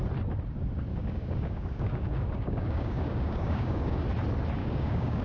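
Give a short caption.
Steady wind rush on the microphone of a Yamaha XT250 Serow riding at road speed, with the bike's single-cylinder engine and road noise running underneath.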